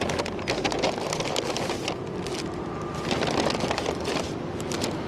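Paper takeaway bags rustling and crinkling as hands rummage in them to unpack food. There is a busy first spell of crackling, then a second one starting about three seconds in.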